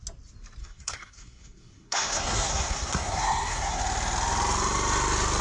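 A few faint clicks, then a motorcycle engine starts about two seconds in and keeps running.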